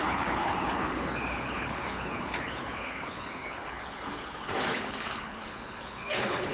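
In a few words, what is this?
metal gate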